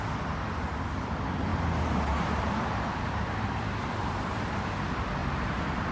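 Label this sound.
road traffic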